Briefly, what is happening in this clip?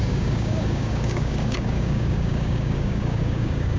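Motor scooter running steadily while being ridden, with wind and road noise over the engine.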